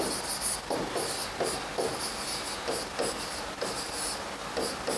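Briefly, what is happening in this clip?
Chalk writing on a blackboard.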